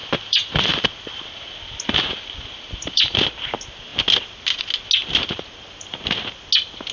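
Boots crunching through fresh snow in uneven steps, about one a second.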